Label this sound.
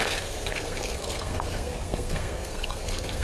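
water splashing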